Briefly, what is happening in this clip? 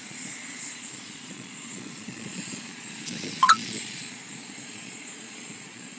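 Business jet's turbofan engines whining over a low rumble as it moves along the runway.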